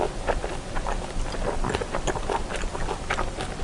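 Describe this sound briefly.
Close-miked chewing of a full mouthful of spicy stir-fried pork belly and squid, with many small wet mouth clicks and crunches.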